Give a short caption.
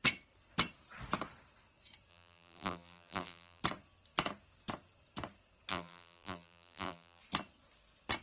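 Long wooden pestle pounding food in a mortar.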